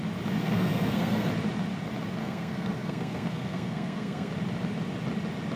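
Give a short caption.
Steady cabin noise of a Boeing 767-300ER in flight: a low hum of engines and rushing air.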